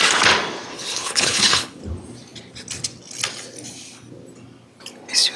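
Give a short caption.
Soft, indistinct talk, some of it whispered, in short bursts with near-silent gaps between them.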